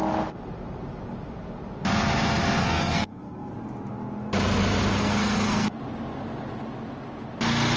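V8 muscle car engines running in four loud passages about two and a half seconds apart, each starting and stopping abruptly, with quieter steady engine and road noise between them. The first falls in pitch as a car goes by; the last rises slightly in pitch.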